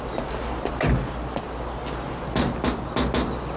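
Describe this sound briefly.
A few scattered clicks and thumps.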